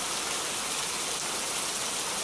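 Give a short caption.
Heavy rain pouring steadily onto a wet paved street, splashing on the puddled surface, an even unbroken hiss with no distinct events.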